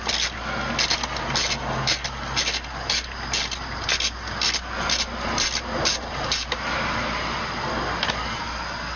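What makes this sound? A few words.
ratchet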